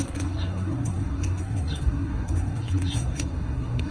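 Scattered light metallic clicks and clinks of small hardware being handled: a copper sleeve, nuts and washers on threaded rod being shifted and centred by hand, over a steady low hum.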